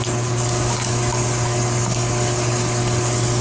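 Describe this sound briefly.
Small metal clicks and taps from a screwdriver and screws fastening the secondary diaphragm cover onto a Holley 4000 four-barrel carburetor, scattered through.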